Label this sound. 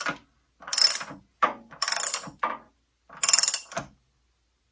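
ratchet wrench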